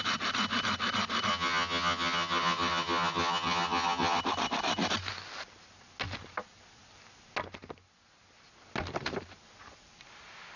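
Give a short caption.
Folding hand saw cutting through a green wooden stick in quick, even back-and-forth strokes.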